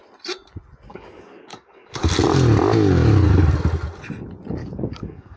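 Small 110cc single-cylinder minibike engine revving up hard for about two seconds, its pitch rising, then dropping back. Lighter clicks and rattles come before and after.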